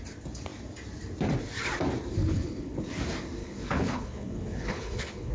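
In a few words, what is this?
footsteps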